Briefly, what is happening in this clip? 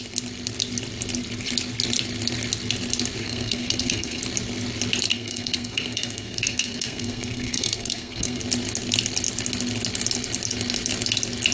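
A thin stream of tap water running into a stainless steel kitchen sink: a steady splashing with many small, irregular spatters.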